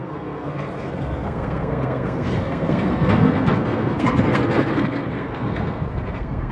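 EMD diesel locomotive engine running as it pulls a freight train slowly, with the wheels clicking and knocking over the track; the clatter is loudest about halfway through.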